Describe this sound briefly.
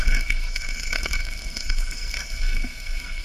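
A snowboard sliding through deep powder snow: a steady hiss of board and spray over a low rumble.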